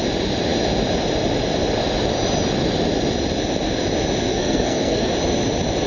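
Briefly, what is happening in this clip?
Steady wind rush from the airflow over the camera microphone of a hang glider in gliding flight, with faint thin high tones held steady above it.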